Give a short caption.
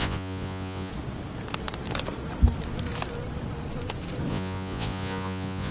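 Insects buzzing in one steady high-pitched drone, with scattered light clicks and taps over it.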